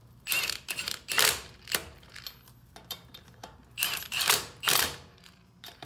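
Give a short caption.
Milwaukee cordless impact wrench run in short trigger bursts, spinning lug nuts onto the wheel studs.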